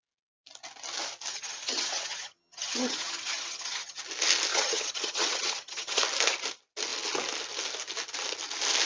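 Clear plastic packaging crinkling as it is handled and pulled open, starting about half a second in and running in three long stretches with brief breaks between them.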